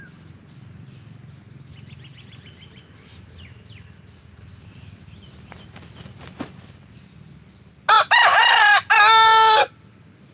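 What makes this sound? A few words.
rooster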